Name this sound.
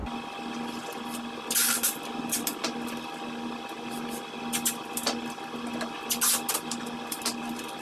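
masking tape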